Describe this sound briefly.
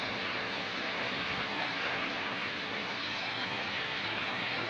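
Steady, loud rumble and hiss of engines and machinery echoing in a ferry's enclosed vehicle deck, unchanging throughout.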